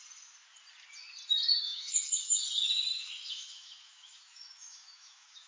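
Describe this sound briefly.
Wild birds singing and chirping in several loud bursts of high trills, with softer twittering in between.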